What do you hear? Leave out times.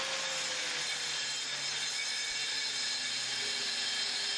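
Angle grinder grinding the edge of an old steel cleaver blade: a steady gritty rasp over the motor's whine.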